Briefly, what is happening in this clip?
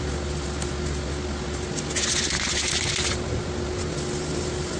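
Aerosol spray paint can spraying.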